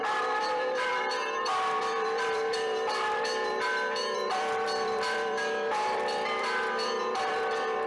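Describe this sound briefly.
Russian Orthodox bell ringing: a set of fixed bells rung by pulling ropes tied to their clappers. The smaller bells strike in a quick, dense rhythmic pattern over the ringing of the larger ones.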